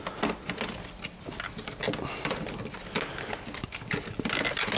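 Strips of birch bark being bent and folded by hand, giving soft rustling and crackling with scattered sharp clicks.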